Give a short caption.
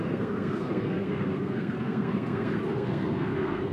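Unlimited hydroplanes racing past at speed.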